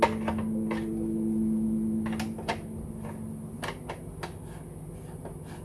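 Scattered light clicks and taps of a screwdriver working screws on the plastic cabinet of a Sharp GF-777 boombox, over a low held tone that stops about four seconds in.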